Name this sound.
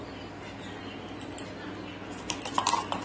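kitchen utensils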